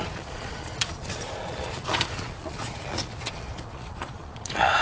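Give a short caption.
A spring hose clamp being worked along a rubber radiator hose with cable-operated hose clamp pliers: scattered light metal clicks.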